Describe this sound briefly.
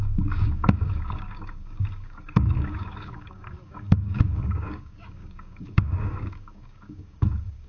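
Kayak paddling picked up by a chest-mounted camera: many irregular knocks and clicks from the paddle and plastic hull over a muffled low rumble of water and movement that swells and fades with the strokes.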